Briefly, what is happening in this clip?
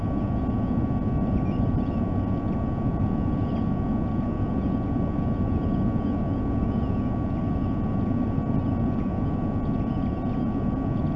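Steady low rumble of background noise, with a constant thin electrical whine over it, picked up by a nest camera's microphone.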